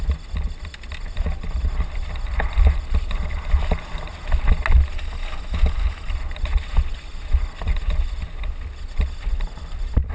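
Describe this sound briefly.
Mountain bike riding over a rocky trail, heard through the onboard camera.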